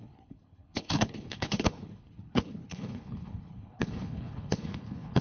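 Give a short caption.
Fireworks going off.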